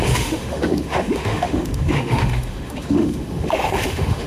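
Hooked fish splashing at the surface beside an aluminium boat's hull, with scattered small splashes and water sloshing over a low steady rumble.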